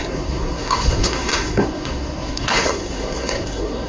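A few light clicks and knocks from handling the phone's cardboard box and its accessory tray, the loudest about two and a half seconds in.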